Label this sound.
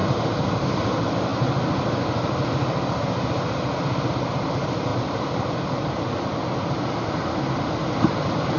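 surf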